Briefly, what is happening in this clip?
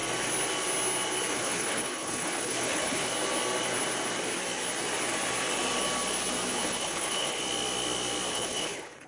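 Dyson V10 cordless stick vacuum's motor starts with a rising whine and runs steadily in suction mode 2.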